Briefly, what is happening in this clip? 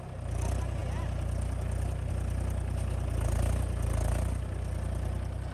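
Mahindra 275 DI tractor's three-cylinder diesel engine labouring and revving as it tries to pull a loaded trolley out of deep mud, its rear tyres spinning: the tractor is stuck.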